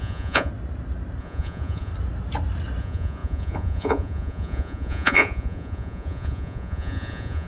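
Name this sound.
socket wrench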